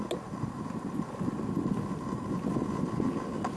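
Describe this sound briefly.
Wind buffeting the microphone over the rumble of a bicycle rolling along.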